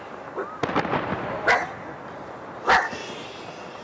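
Aerial fireworks bursting overhead: three sharp bangs, a little over a second apart, the loudest about three seconds in.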